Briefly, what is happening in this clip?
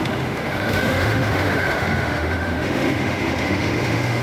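JCB backhoe loader's diesel engine running, with other heavy vehicle engines.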